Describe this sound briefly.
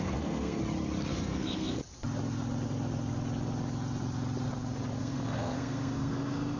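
Motorcycle engines running and revving, their pitch rising and falling.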